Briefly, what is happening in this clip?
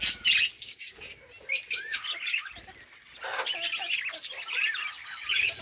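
A flock of budgerigars chirping and chattering in many short calls, with clicks and rustles as they peck at leafy greens.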